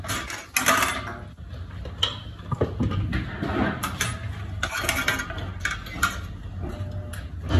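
Irregular clicks, knocks and light rattles of a vintage desk fan's wire guard and painted blades being handled as the propeller is worked free of the guard.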